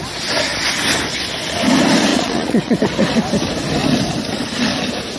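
Snowboards scraping and sliding over rutted snow, with wind rushing over the phone microphone. A low buffet of wind comes about one and a half seconds in, followed by a short patch of chattering scrapes.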